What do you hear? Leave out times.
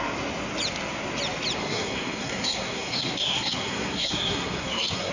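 Yellow-billed babblers giving short, sharp, high chirps, singly and in quick runs of two or three notes.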